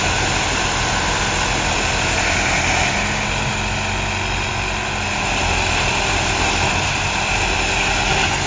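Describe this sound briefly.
Engine of an amphibious weed-harvesting boat running steadily as the machine moves through marsh grass and water.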